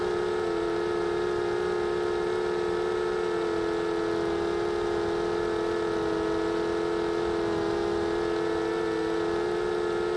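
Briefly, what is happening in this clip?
Motors and propellers of a 250-size FPV racing quadcopter in flight, picked up by its onboard camera: a loud, steady buzzing whine whose pitch shifts slightly now and then with the throttle.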